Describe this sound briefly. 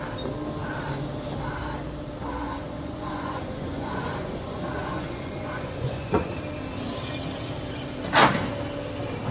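Caterpillar tracked excavator with a tiltrotator working, its engine and hydraulics giving a steady hum.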